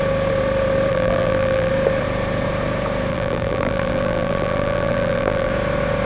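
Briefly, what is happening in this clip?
A steady hum: one held tone with fainter overtones above it, and a few faint clicks scattered through it.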